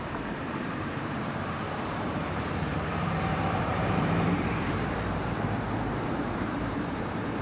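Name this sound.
road traffic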